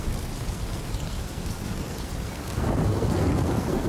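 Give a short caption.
Steady rain with rolling thunder.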